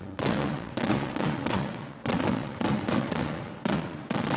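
Fireworks display going off: a string of about ten sharp bangs at uneven spacing, each trailing off before the next.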